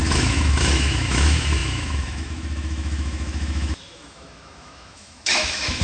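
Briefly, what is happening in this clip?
Yamaha FZ-X's single-cylinder engine running.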